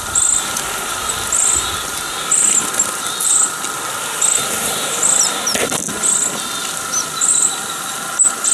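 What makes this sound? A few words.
songbird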